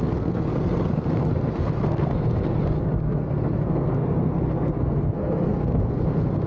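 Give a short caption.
Go-kart's small petrol engine running hard under load, heard from the driver's seat, its steady note shifting a little in pitch through the corners.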